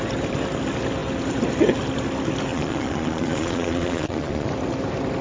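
Floodwater rushing through a breach in a rice-paddy dike, under the steady drone of a farm tractor's engine. The hiss of the water drops off suddenly about four seconds in, leaving the engine drone.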